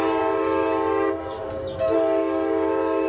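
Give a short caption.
Amtrak passenger locomotive's air horn sounding a steady multi-note chord in a series of blasts as the train approaches.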